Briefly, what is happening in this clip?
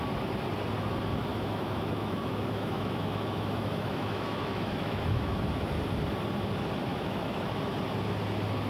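Steady outdoor ambience of wind and distant surf with a low machine hum underneath, and a faint high beeping that comes and goes.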